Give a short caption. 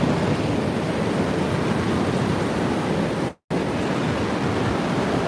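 Sea surf breaking and washing up a sandy shore.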